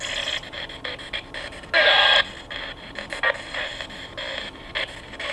Sound effects > Objects / House appliances
COMRadio-Blue Snowball Microphone, MCU Hand Turbine, Tuning, AM Band Nicholas Judy TDC
A hand turbine radio tuning. AM band. Much static.
am, Blue-Snowball, tuning